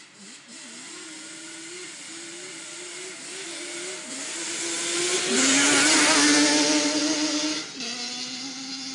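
Two Yamaha Banshee two-stroke sport quads drag racing: engines blipped in short revs at the start, then held at full throttle as they come on, loudest as they pass about five to seven seconds in, the pitch dropping twice before the sound falls away near the end.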